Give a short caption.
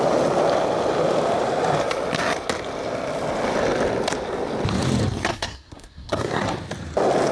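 Skateboard wheels rolling over smooth concrete, with sharp clacks of the board scattered through.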